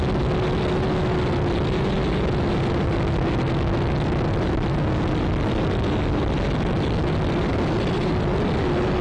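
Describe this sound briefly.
A small drone's electric motors and propellers whirring loudly and without a break, heard close up through the drone's own onboard camera microphone. The pitch drifts a little up and down as it flies.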